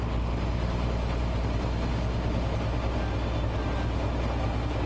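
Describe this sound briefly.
Heavy truck's engine running steadily at road speed, heard from inside the cab, with a deep, even drone under a constant wash of road noise.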